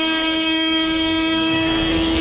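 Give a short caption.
Airborne audio from an electric F-27Q Stryker RC flying wing in flight: a steady hum with a ladder of overtones over rushing motor and wind noise.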